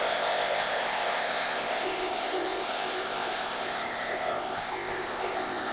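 A handheld electric hot-air blower runs steadily, blowing air over wet epoxy resin poured on leather.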